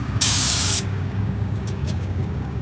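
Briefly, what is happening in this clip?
Gravity-feed air spray gun laying down epoxy primer in short trigger pulls.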